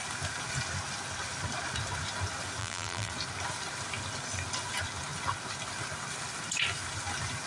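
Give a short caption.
Ground beef frying gently in a pan, giving a faint steady sizzle, with a few light knocks and taps.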